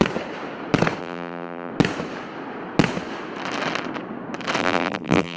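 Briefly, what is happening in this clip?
A 25-shot 2.75-inch consumer fireworks battery firing aerial shells.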